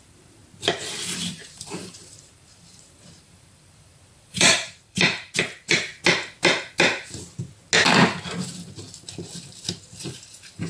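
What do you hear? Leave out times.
Kitchen knife cutting watermelon into pieces on a wooden cutting board.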